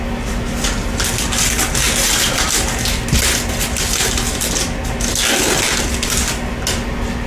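Shiny foil wrapper of a Panini Prizm football card pack crinkling and tearing as it is pulled open by hand, in short scratchy bursts starting about a second in, with the loudest rip about five and a half seconds in.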